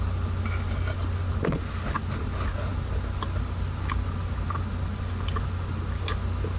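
A person chewing a bite of frozen pizza: faint scattered clicks over a steady low hum, with one sharper click a little under one and a half seconds in.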